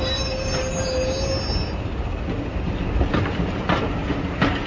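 OO gauge model train coaches rolling past on a curved track: a steady rumble of wheels on the rails, with a thin, steady squeal that stops about one and a half seconds in, then four sharp clicks in the second half.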